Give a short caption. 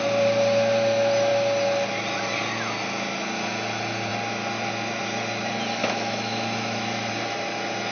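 JCB tracked excavator's diesel engine running steadily.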